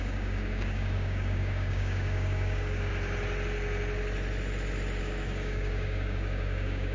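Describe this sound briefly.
Komatsu WB-150AWS backhoe's diesel engine running steadily while its hydraulics work the bucket and thumb to lift and swing a log.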